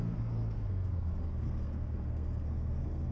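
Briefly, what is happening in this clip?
1971 VW Beetle's 1600 dual-port air-cooled flat-four running hard under load, heard from inside the cabin.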